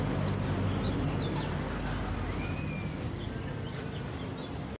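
Street ambience: a car passes and fades away at the start, leaving a steady low rumble of distant traffic, with a few short bird chirps over it. The sound cuts out for an instant near the end.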